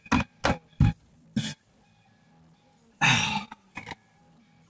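Several short, sharp sounds in quick succession, then a person's breathy exhale about two and a half seconds in.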